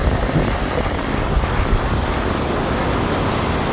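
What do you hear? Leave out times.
Small surf waves breaking and washing up the sand in a steady rush, with wind buffeting the microphone.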